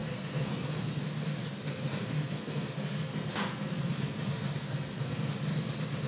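Large crane's diesel engine running steadily, a continuous low drone heard from inside the crane cab. A brief higher hiss comes through about three seconds in.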